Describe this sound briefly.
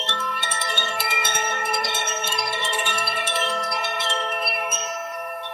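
Chimes ringing.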